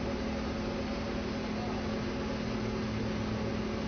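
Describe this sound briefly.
Heavy diesel engine of a lifting crane running steadily at constant speed, a droning hum with a fixed pitch, holding a generator set on its hoist line.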